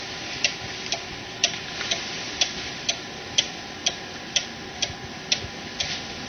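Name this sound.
cuckoo clock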